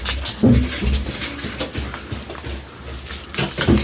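Foil wrapper of a Kinder Surprise chocolate egg crinkling and crackling as small fingers peel it off, in a run of short, irregular rustles, with two brief low sounds about half a second in and near the end.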